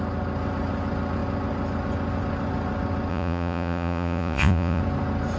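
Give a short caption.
Tractor engine idling steadily.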